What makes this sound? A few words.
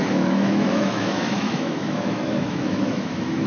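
speedboat engine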